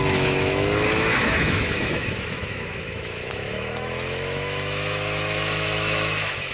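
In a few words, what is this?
scooter engine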